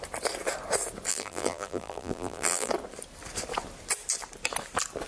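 Close-miked eating sounds of a spicy braised rabbit leg: biting, sucking and chewing meat off the bone. Many quick mouth clicks and smacks, with a longer sucking noise about two and a half seconds in.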